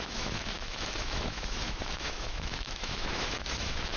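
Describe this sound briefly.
ASMR ear-massage triggers: fast scratching and rubbing close to the microphone, a dense rustle broken by many quick, sharp taps.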